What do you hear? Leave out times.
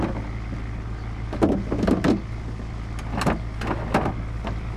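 Plastic fish crates knocking and clattering as they are lifted and shifted on a boat's deck.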